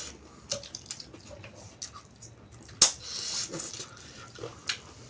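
Close wet eating sounds of people eating chicken and rice by hand: lip-smacking, chewing and small mouth clicks, with one sharp smack about two and a half seconds in.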